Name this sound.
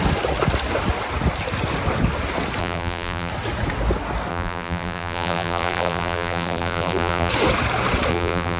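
sea waves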